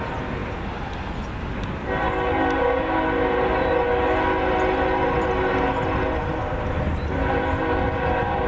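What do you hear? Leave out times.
CSX freight locomotive's multi-chime air horn sounding for a grade crossing.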